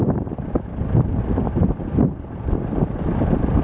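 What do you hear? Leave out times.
Outdoor construction-site and road-traffic noise.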